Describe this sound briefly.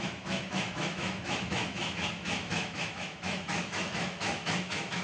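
Darjeeling Himalayan Railway steam locomotive approaching with a steady, rapid beat of exhaust chuffs and a steam hiss.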